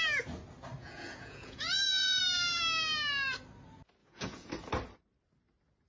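Tabby-and-white kitten meowing loudly: the falling tail of one long meow, then a second long meow about one and a half seconds in that slides down in pitch. A few short knocks follow about a second later.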